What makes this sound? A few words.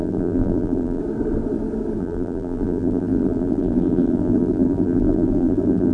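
traffic noise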